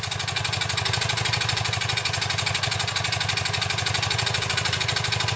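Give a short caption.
Villiers WX-11 2.5 hp stationary engine driving a Mawdsley generator, running steadily with a rapid, even beat after a service with a corrected points gap and a new spark plug.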